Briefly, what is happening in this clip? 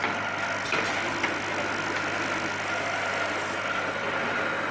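Automatic tapping machine with indexing table and vibrating linear feeder running: a steady low hum and buzz.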